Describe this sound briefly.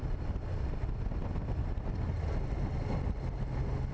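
Moto Guzzi Griso 8V SE's air-cooled V-twin running steadily under way, heard from the bike itself over a steady rush of wind and road noise.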